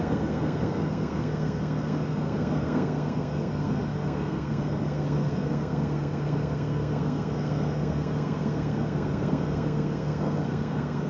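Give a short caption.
A motor vehicle's engine accelerating.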